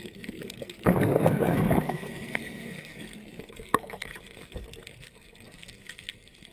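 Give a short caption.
Underwater, a scuba diver's exhaled bubbles rushing from the regulator.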